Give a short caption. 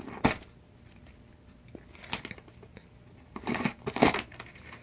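A cat tearing and crumpling a paper envelope with its teeth and claws: paper rips and crinkles.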